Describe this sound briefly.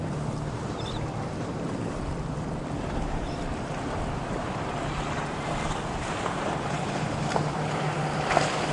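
Motorboat engines running with a steady low drone, mixed with wind on the microphone and water noise.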